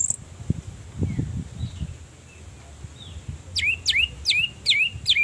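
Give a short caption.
Orange-headed thrush singing.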